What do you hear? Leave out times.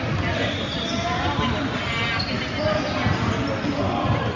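A basketball being dribbled and bouncing on a gym court during play, repeated thuds echoing in a large hall, with indistinct calls from players and onlookers throughout.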